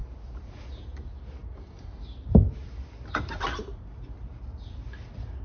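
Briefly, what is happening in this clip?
Hand tool and screws handled at a marine engine's brass raw-water pump.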